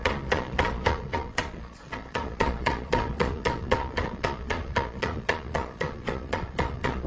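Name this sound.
power hammer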